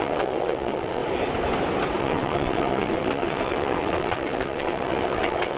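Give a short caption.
Sightseeing passenger train running along the line, heard from a carriage window: a steady rumble of wheels on rails with repeated clicks from rail joints.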